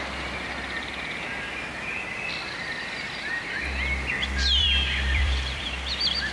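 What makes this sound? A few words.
birds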